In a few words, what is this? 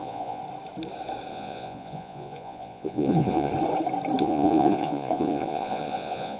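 diver bubbles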